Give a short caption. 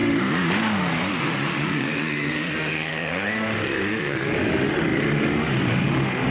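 Several junior motocross bikes racing, their engines revving up and down as they pass.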